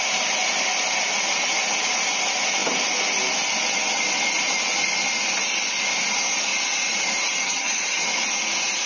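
Old vertical band sawmill running with a steady, high rushing noise as its blade saws through a log.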